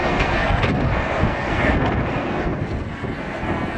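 Jet engines of an Airbus A330-300, Rolls-Royce Trent 700 turbofans, running at climb power as the airliner climbs out after takeoff: a steady, loud jet roar. It eases slightly about three seconds in and swells again near the end.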